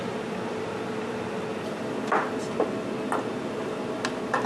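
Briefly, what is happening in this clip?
Short clicks and knocks of an RCA cable plug being handled and pushed onto the input jack of a tube preamp's metal chassis.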